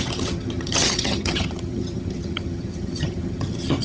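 Foil wrapper of a Pokémon card booster pack being torn open and crinkled in the hands: a few short crackles, the sharpest right at the start and about a second in.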